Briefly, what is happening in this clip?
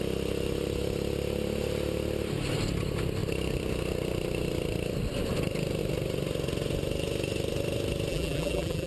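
Single-cylinder 6.5 hp four-stroke rental kart engine at full throttle, close to the microphone. Its pitch climbs slowly along each straight and drops sharply each time the throttle is lifted for a corner, a few times over.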